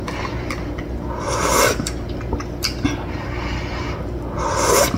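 Two soft slurping sips of hot chocolate from a spoon, each swelling briefly, with a few faint ticks between them.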